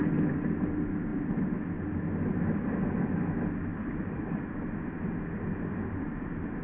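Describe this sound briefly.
PVS 125 H micro-cut emulsifier, a 15 kW fine-cutting machine, running steadily under load while it emulsifies hollandaise sauce.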